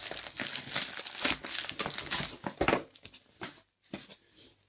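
Plastic mailing wrap crinkling and crackling as it is pulled off a cardboard box, dying away after about three seconds into a few light knocks.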